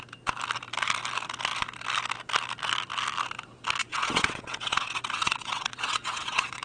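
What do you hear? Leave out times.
2x2 Rubik's Cube turned rapidly by hand through a solve: quick, continuous plastic clicking and clacking of its layers.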